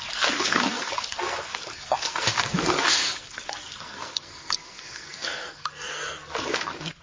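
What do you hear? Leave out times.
Water splashing and sloshing in uneven surges around people wading, as a hand-fisher grapples a catfish in its underwater hole.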